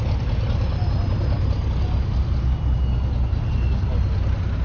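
Heavy wind rumble on the microphone with a faint, steady high whine from the turbofan of a taxiing Cirrus Vision Jet.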